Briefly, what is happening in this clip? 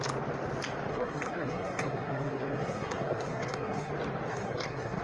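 Chewing with small wet mouth clicks while eating watery fermented rice by hand, over a steady background hiss.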